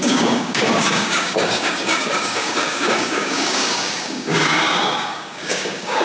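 Practitioners breathing hard during sparring, with several sharp exhales through the nose and mouth, one longer exhale a little after the middle, and a few short knocks.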